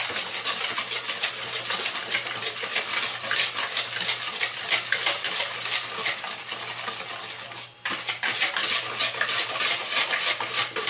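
Wire balloon whisk beating eggs and sugar in a plastic bowl by hand: a fast, continuous run of light clicks and scrapes against the bowl, pausing briefly about seven and a half seconds in.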